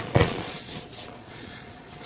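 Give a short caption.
Soft whispering and breathy voice sounds in short spells, over a faint steady hum.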